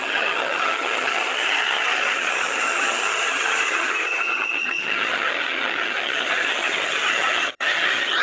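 Steady road and traffic noise as a convoy of vehicles drives past, with a short high tone about four seconds in. The sound cuts out for an instant just after eight seconds, and a rising whistle-like glide follows.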